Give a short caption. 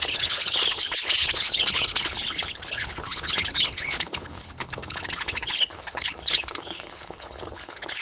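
A flock of budgerigars chattering continuously, many high chirps, warbles and squawks overlapping.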